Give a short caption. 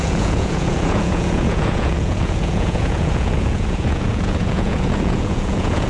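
Go-kart engine running hard, heard from the driver's seat, its pitch rising and falling as the throttle comes on and off through the corners.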